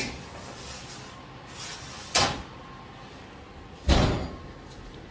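Kitchen doors being shut: three short knocks, the last and heaviest about four seconds in.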